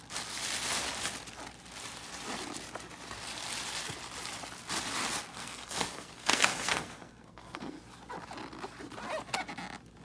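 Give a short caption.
Crumpled kraft packing paper rustling and crinkling as it is pulled out of a bag and handled, with a few sharp knocks of boxes being handled and set down.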